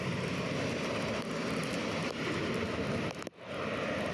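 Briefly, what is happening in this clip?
Heavy pouring rain: a steady, dense hiss with many sharp ticks of drops striking close by.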